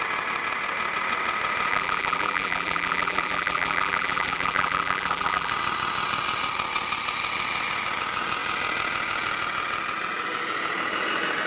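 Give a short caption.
Radio-controlled scale semi truck running slowly, with a steady diesel-like engine idle sound.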